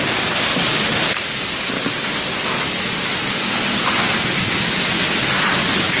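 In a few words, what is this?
background noise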